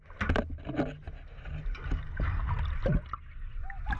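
Seawater sloshing and splashing around a camera at the surface of a shark cage, with a deep rushing as the camera dips under. Several sharp splashes stand out, the loudest about half a second in.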